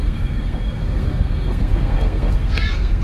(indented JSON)
{
  "title": "Chongsheng St., Yilan City, Yilan County - in the Park",
  "date": "2016-11-18 16:33:00",
  "description": "in the Park, Traffic sound, Children's play area, Construction sound",
  "latitude": "24.75",
  "longitude": "121.75",
  "altitude": "13",
  "timezone": "Asia/Taipei"
}